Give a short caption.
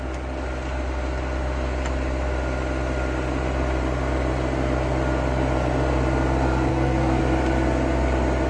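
Yanmar SA424 compact tractor's three-cylinder diesel engine running steadily under load as it pushes snow with its front loader bucket.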